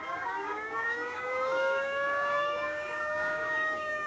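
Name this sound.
police siren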